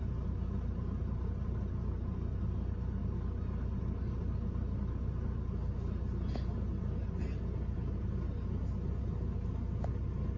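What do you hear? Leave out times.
A double-decker bus in motion, heard from inside the passenger cabin: the steady low rumble of its engine and road noise.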